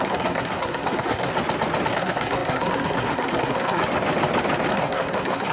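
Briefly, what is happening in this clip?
Field Marshall tractor's single-cylinder two-stroke diesel engine running with a rapid, even beat while pulling a steel land roller across ploughed ground.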